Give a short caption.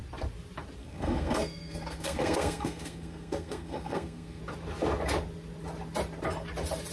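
Scattered knocks and clunks of kitchen things being handled at a counter.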